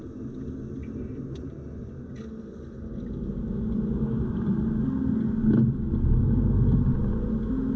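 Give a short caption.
A car driving on city streets: steady low road and engine rumble heard from the moving car.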